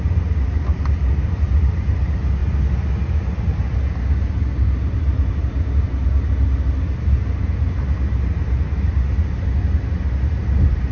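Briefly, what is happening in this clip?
Steady low rumble of the 2018 Ford F-150's 5.0L V8 idling, heard from inside the cab, with a few faint clicks along the way.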